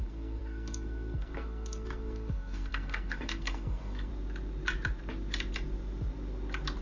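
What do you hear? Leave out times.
Computer keyboard typing: irregular, scattered keystrokes over a steady low hum.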